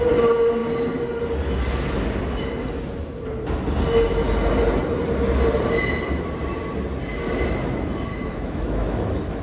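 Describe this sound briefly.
New York City subway train running through the station, its steel wheels squealing against the rails in several shifting high tones over a steady low rumble.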